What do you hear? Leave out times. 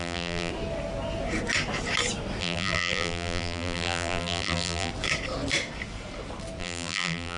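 Kitchen knife slicing a green pepper over a plate, a sharp click with each cut, about eight cuts at uneven intervals.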